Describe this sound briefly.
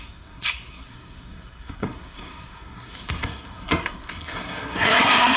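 Five short spray-can hisses, a few knocks.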